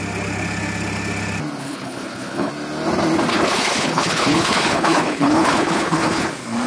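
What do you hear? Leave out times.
Drag pickup truck's burnout: the engine is held at high revs while the rear Nitto radial tyres spin on the track, in two long loud stretches with the engine running steadily between them.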